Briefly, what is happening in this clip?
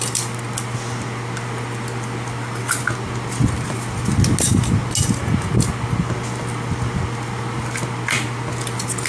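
Thin steel E-I transformer core laminations clinking and scraping as they are handled and slid into the coil bobbin two at a time, with a few sharp metallic clicks. Under them runs a steady low hum.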